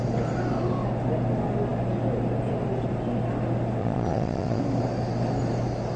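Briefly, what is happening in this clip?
Shinkansen train noise at a station: a steady rumble with a constant low hum.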